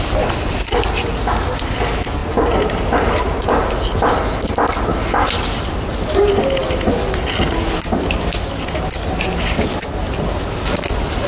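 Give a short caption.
Fixed-blade knife carving a hazel stick: irregular sharp clicks and scrapes as the blade shaves and snaps off wood, trimming the cross cuts down to single points.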